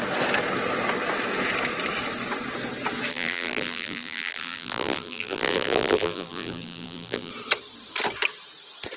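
The Silverado's 4.8 L V8 and cabin noise run steadily for the first few seconds, then give way to keys jangling on the ignition key ring and a string of irregular clicks and knocks as hands work around the steering column. By the end the engine is off.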